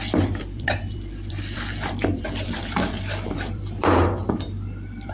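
Wire whisk stirring thick gram-flour batter in a stainless steel bowl, faint, with a few scattered light clicks and one louder knock about three and a half seconds in.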